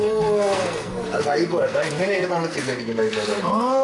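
Speech: people talking in Malayalam, with one voice drawn out long in the first second.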